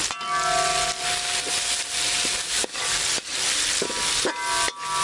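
Onions, green chillies and garlic sizzling in hot oil in a metal wok while a metal spatula scrapes and knocks against the pan, which rings briefly after several strikes.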